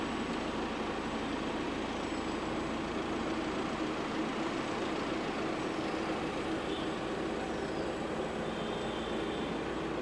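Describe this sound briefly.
Diesel engine of a 2013 Toyota passenger van idling steadily, an even hum with a constant low drone.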